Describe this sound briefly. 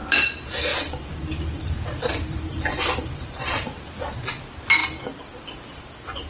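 Close-up slurping of ramen noodles in several hissy pulls, with a few sharp clicks of chopsticks against dishes.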